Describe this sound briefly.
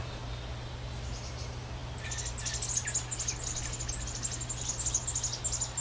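American robin nestlings begging.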